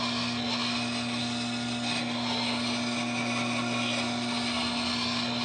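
Tormek T8 wet sharpening machine's motor running with a steady hum while a steel roughing gouge held in a jig grinds against its turning water-cooled stone, making a continuous scraping hiss over the hum.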